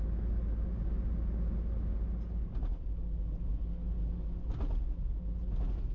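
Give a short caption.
Mercedes-Benz Atego expedition truck's diesel engine and road noise heard from inside the cab while driving: a steady low rumble.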